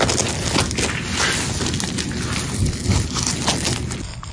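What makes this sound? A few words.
fried bread roll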